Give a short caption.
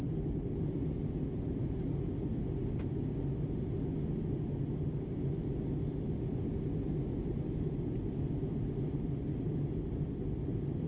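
Steady low rumble of engine and airflow noise inside the cabin of an Airbus A320-family jet airliner during its descent to land.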